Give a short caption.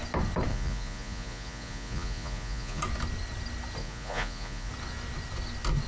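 Knocks and clunks of a portable band saw being handled and set against a steel rod held in a bench vise.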